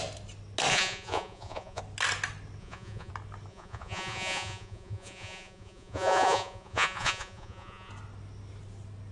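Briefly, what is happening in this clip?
Plastic toy fruit halves knocking against each other and the bowl as they are put in and shifted: a series of sharp clicks and clacks.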